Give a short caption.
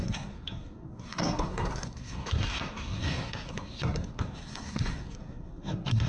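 Irregular clicks, knocks and clatter as an IVO propeller hub is unbolted with a hand tool and its composite blades are pulled free and handled on a cardboard box. The clicking comes in several spells of quick strokes, with single knocks between them.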